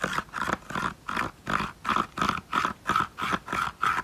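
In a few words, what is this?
scraping tool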